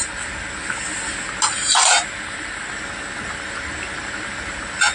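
Dal simmering in a steel kadai on a gas stove: a faint steady hiss, broken about two seconds in by a short, loud noisy burst, and by two light clicks near the end.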